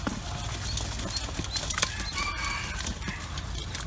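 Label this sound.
duckling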